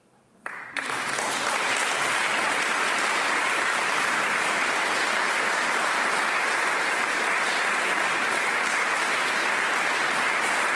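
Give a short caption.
An audience applauding. After a short hush.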